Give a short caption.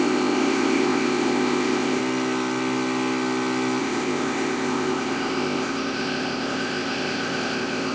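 Diesel engine of a ready-mix concrete truck running steadily, with an even, unchanging pitch.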